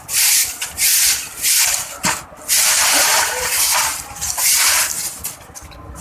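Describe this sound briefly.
A broom sweeping a concrete floor.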